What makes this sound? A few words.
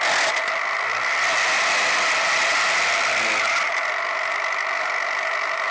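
race car engine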